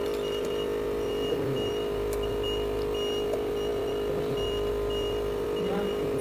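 A steady machine hum with a strong constant low tone, a faint high tone that comes and goes in short stretches, and a few light clicks.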